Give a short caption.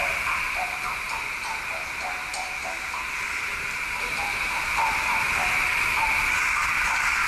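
A steady high-pitched hiss-like drone with scattered crackling clicks, ending in one loud, low boom.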